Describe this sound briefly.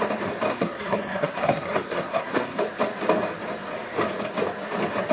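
Siemens iQ washing machine drum turning during the main wash: laundry and water tumbling and sloshing with a steady motor hum.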